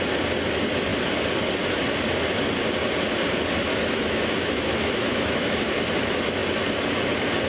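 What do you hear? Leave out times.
Steady cockpit noise of a BAC Jet Provost in flight.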